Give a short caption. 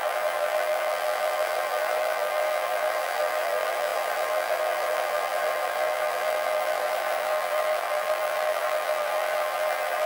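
Sieg SC3 mini-lathe running with a steady motor whine while a tool takes light cuts, about ten thou at a time, off a quarter-inch mild steel rod.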